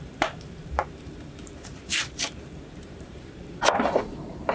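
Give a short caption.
Kitchen knife slicing carrots on a wooden cutting board.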